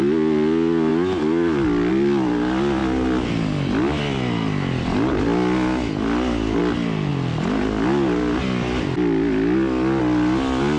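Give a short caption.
2022 Yamaha YZ450F's 450cc single-cylinder four-stroke engine being ridden hard on a dirt track, its pitch rising and falling over and over as the throttle opens and closes through gear changes, heard from the rider's seat.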